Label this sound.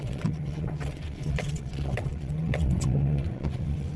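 car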